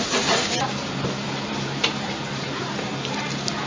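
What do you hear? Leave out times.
Light clicks and rustling as seasonings and oil are added to cut octopus in a stainless steel bowl, over a steady low hum.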